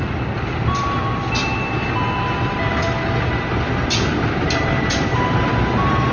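Pair of CC206 diesel-electric locomotives rolling slowly past, with a steady low engine rumble. Thin high squeals shift in pitch, and sharp clicks come every second or so.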